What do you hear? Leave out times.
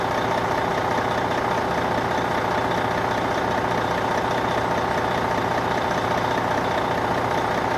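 Detroit Diesel Series 60 diesel engine of an MCI D4000 coach, heard from the rear of the bus, running at a steady speed.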